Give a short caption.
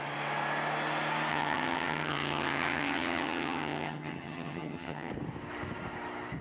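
Mitsubishi Lancer Evolution X rally car's turbocharged four-cylinder engine at high revs.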